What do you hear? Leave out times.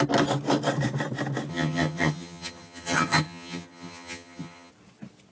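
Clicks and clattering knocks as the wooden blank is handled and mounted on the lathe.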